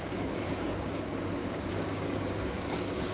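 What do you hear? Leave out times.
Onions just added to hot oil in a pan, sizzling steadily.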